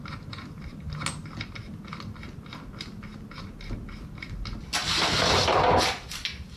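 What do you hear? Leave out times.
Small metal clicks and clinks of engine parts being handled as the cylinder head of a Predator 212 Hemi engine is fitted to the block and its head bolts are set in place.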